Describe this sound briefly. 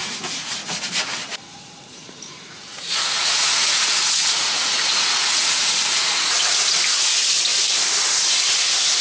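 Stiff hand brush scrubbing the soapy bare metal floor pan of a Jeep TJ Wrangler in quick rasping strokes.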